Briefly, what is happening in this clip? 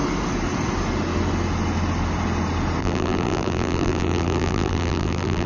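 Diesel engine of a Hyundai Xcient semi-truck running steadily while hauling a lowboy trailer loaded with excavators, a low steady hum over road noise.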